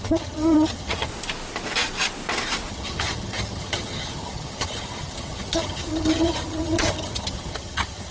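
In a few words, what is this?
bamboo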